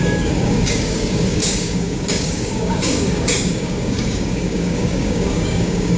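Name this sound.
spatula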